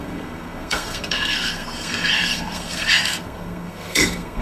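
Small metal spoon stirring thick pumpkin cream soup in a stainless steel pot, scraping against the pot's bottom and sides. A click about a second in and two sharp metallic clinks near the end.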